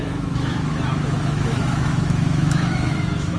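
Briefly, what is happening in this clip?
Street traffic.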